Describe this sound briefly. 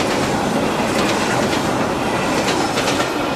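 G class diesel locomotive passing close.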